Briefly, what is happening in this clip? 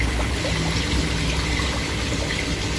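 Water pouring and trickling steadily into a koi pond, a continuous splashing hiss with a low hum underneath.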